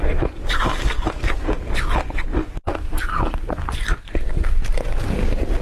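Close-up crunching of shaved ice being bitten and chewed, a dense run of crisp crunches. It cuts out for an instant a little under three seconds in.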